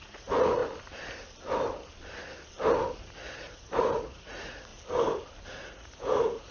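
A mountain biker breathing hard and rhythmically close to the microphone, a strong exhale about once a second with a softer breath between, the panting of exertion on the ride. Near the end, a loud rush of wind noise on the microphone cuts in.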